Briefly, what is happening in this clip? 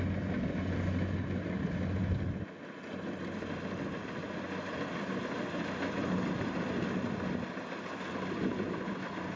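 Kubota DC-70 Plus rice combine harvester working in the field: its diesel engine running steadily under load, a low even hum with the dense mechanical rush of the cutting and threshing gear over it.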